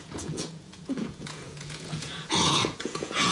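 A person's harsh, forceful breaths out through the mouth, two loud ones about a second apart near the end, from a mouth burning with hot sauce and raw onion.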